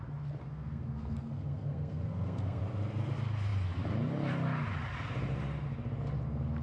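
Car engine running steadily, with a louder swell of engine and rushing noise about halfway through that rises and falls in pitch as a car drives past close by.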